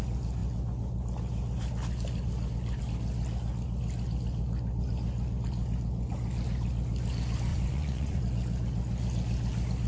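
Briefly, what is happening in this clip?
A steady low drone of distant machinery, unchanging, with a faint hiss above it.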